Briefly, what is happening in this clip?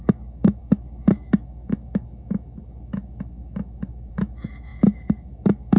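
Heartbeat thumps played through a small loudspeaker.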